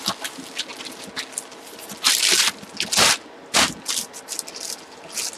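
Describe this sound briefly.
Clear plastic bag crinkling in irregular bursts as a football jersey packed inside it is folded by hand, with a few sharp knocks in between.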